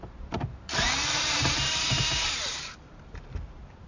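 Snap-on cordless screwdriver backing out a radio mounting screw. Its motor starts about a second in, runs steadily for about two seconds, and winds down as it stops.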